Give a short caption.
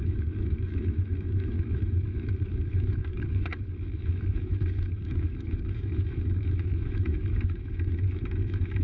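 Road bike rolling fast over stone paving: a steady low rumble of the tyres and rushing wind on the handlebar-mounted camera, with scattered rattling clicks from the bike jolting over the stones.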